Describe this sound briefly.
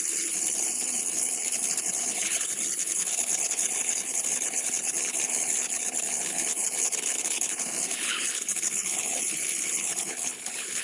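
Battery-powered toy train engine motors whirring steadily, with a light gear rattle and a few faint clicks.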